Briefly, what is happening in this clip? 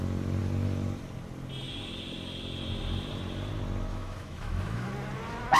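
An Asian elephant trumpeting.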